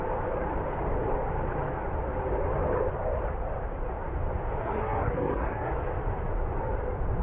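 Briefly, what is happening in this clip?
Airbus EC135 police helicopter, with twin Pratt & Whitney PW206B turboshaft engines, flying past in the air.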